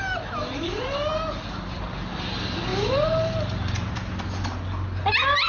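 Dog whining: two drawn-out rising whines in the first half, then a quick run of high yips and whimpers about five seconds in.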